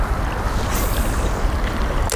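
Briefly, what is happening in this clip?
Wind rumbling on the microphone.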